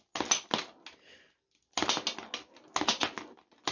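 Sharp hard-plastic clicks and clatter from a B-Daman toy marble shooter being worked and fired, with a marble knocking against plastic blocks and the tray. The clicks come in four quick runs with short quiet gaps between them.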